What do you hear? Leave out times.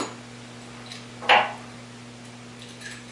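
Metal clinks and knocks of a bed bolt, washer and nut being worked at a wooden bed rail-to-post joint.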